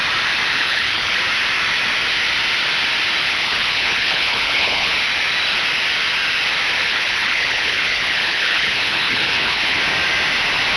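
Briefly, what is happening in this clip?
A power tool driving a TCT rotary chisel mortar rake and raking out brick mortar joints, running loud and steady together with the hiss of its dust extraction.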